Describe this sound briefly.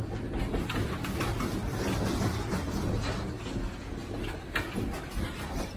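Freight cars of a coal train rolling past, a steady rumble with repeated wheel clicks and clacks over the rails.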